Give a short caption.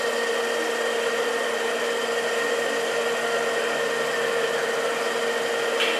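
A few light metallic clinks.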